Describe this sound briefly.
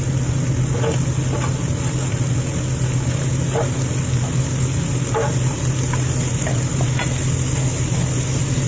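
Diced onions sizzling in butter in a pan while a wooden spatula stirs them, with scattered scrapes and taps of the spatula against the pan. A steady low hum runs underneath.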